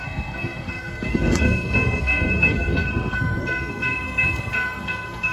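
Railroad grade-crossing bell ringing steadily at about three strikes a second, over the low rumble of a passing freight train.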